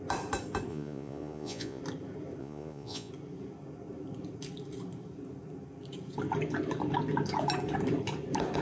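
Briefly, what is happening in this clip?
Making a sweet Japanese rolled omelette (tamagoyaki): chopsticks clicking rapidly against a glass bowl.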